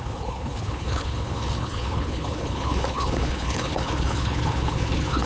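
Subaru Forester's flat-four engine running at low revs as the car crawls over rutted dirt, growing slowly louder as it comes closer, with one sharp snap about two-thirds of the way through.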